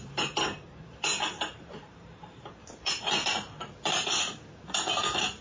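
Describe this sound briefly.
Porcelain cups clinking and knocking against one another and against a saucer as they are stacked one by one, in irregular clusters of short clinks.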